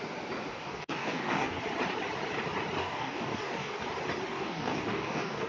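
Waterfall rapids pouring over rock slabs: a steady rush of water, broken by a brief dropout about half a second in.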